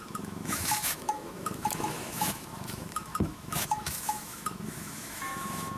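Soft rustling as a hand rubs and pushes at a cat lying on a tatami mat, with light tinkling tones scattered throughout and one sharp knock about three seconds in. A short steady pitched tone sounds near the end.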